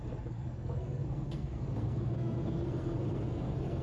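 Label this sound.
truck engine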